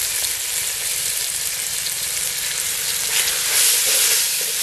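Onions, tomatoes and whole spices sizzling in hot oil in a clay pot, with a heap of ginger-garlic paste just added to fry. A wooden spoon starts stirring and scraping through the pot about three seconds in, and the sizzle grows louder.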